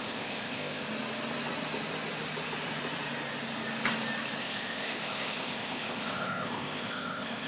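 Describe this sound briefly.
Diesel engines of heavy earthmoving machines, a Sakai SV525D soil roller and a Mitsubishi Fuso dump truck, running steadily.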